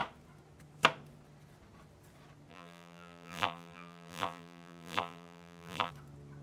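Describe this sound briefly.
Chef's knife chopping an onion on a plastic cutting board: eight separate chops, two early.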